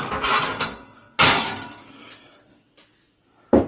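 A glass baking dish taken out of an oven and set down on a wooden board, with two sudden knocks: one about a third of the way in that fades over about a second, and a sharper one near the end.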